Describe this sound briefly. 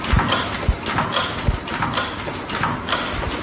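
Automatic face-mask production machine running, its mechanisms clacking in a steady rhythm.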